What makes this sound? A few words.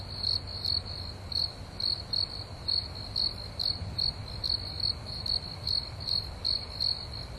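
cricket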